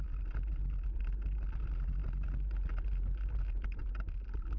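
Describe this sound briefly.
Mountain bike ridden fast on a dirt trail: heavy wind rumble on the microphone, tyres on dirt and a steady stream of rattles and knocks from the bike over the bumps.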